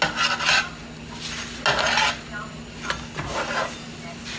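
Spatula scraping and tapping on a stovetop griddle as flour tortillas are turned and slid about: a few short scrapes, with a sharp clink about two seconds in.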